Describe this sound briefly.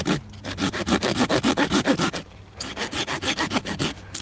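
Folding pruning saw cutting through a wooden stick on a stump, rasping back-and-forth strokes in several bursts with short pauses between.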